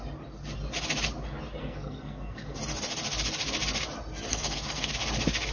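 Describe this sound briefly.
Steel wool scrubber scouring a grimy metal gas-stove burner ring.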